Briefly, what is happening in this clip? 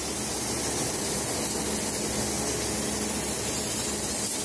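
Matco HVLP gravity-feed spray gun with a 1.4 mm tip spraying clear coat: a steady hiss of atomising air.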